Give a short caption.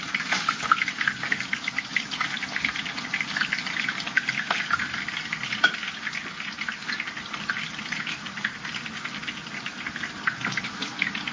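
Whole dorado fish deep-frying in hot oil in a pan: a steady sizzle, thick with small crackling pops of spattering oil.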